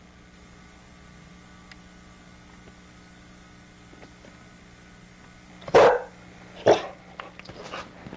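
Wheaten terrier puppy barking twice, sharply, about five and a half and six and a half seconds in, over a steady low hum. The barks are followed by lighter clicks and knocks.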